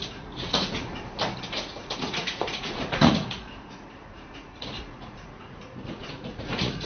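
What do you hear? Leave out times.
Small hake brush swishing and scratching across watercolour paper in irregular strokes.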